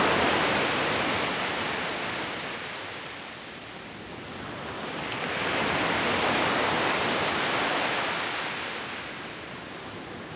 Klong Muang Beach - Wave on the beach in Thailand, at 20 meters form the water, during the night
During the night at Klong Muang Beach in Thailand, waves at 20 meters.
Recorded by an ORTF Setup Schoeps CCM4x2 in a Cinela Windscreen
Recorder Sound Devices 633
Sound Ref: TH-181019T03
GPS: 8.048667,98.758472